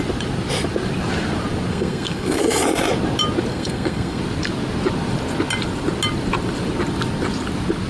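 A person slurping instant noodles twice, once right at the start and again about two and a half seconds in. Chewing and short, light clicks of chopsticks against the bowl come in between.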